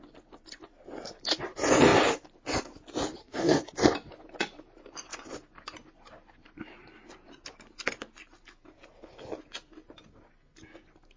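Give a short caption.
Close-miked eating sounds: steady chewing, crunching and mouth clicks.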